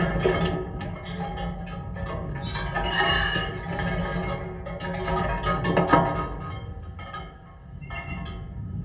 Kaimynai, Lithuania, sound sculpture
metallic wind/sound sulpture not so far from the beach
Alytaus apskritis, Lietuva, 13 June 2019, ~14:00